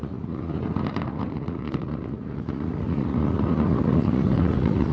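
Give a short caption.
Steady rumble of Starship SN15's three Raptor engines burning during ascent.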